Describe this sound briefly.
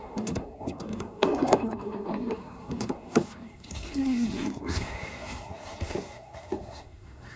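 Bernina domestic sewing machine stitching steadily during free-motion ruler quilting.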